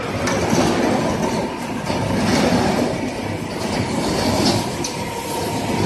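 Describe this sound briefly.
Continuous carbonization furnace machinery running, with its motor and chain-and-sprocket drive turning. A steady mechanical rumble that swells and eases, with a faint steady whine.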